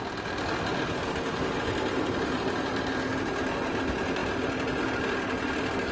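Petrol-station fuel pump running while fuel flows through the nozzle into a car's tank: a steady mechanical hum with a held higher tone.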